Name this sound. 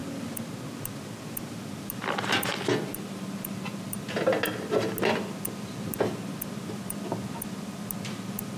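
clock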